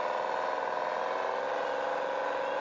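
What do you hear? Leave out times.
Radio-controlled scale-model logging truck driving under a heavy log load, its drive motor and gear train whining.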